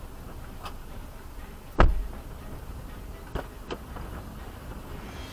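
Steady low vehicle rumble heard from inside a parked 4WD, broken by one loud, heavy thump about one and a half seconds in and a few lighter knocks.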